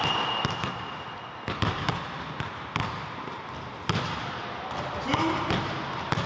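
Basketballs being dribbled on a hardwood gym floor: irregular sharp bounces, several a second at times, with uneven gaps between them.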